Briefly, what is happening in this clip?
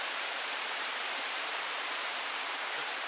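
Small waterfall pouring over rocks into a mountain stream: a steady, even rush of falling water.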